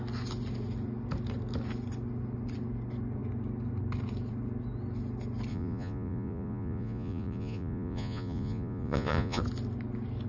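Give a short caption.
Paper and card being handled and cut with scissors: faint rustling and snipping, with a few sharp taps.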